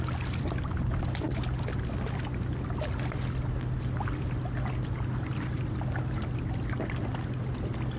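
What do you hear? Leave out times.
Water splashing and sloshing in irregular bursts as a person wades and clambers onto a large inflatable pool float.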